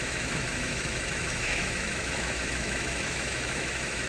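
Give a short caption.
Moored fishing boat's engine idling with a steady low rumble.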